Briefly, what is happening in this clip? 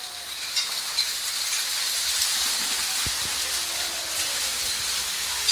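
Cats mating.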